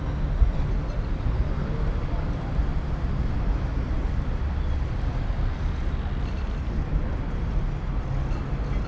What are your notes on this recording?
(bianaural) marina is packed with boats and yachts. the steel wires pat on the masts and the boats squeak and creack when they rub against the jetties. some activity in the restaurant in the marina. in the background very distinct sound of Funchal, roaring engines of old Volvo buses.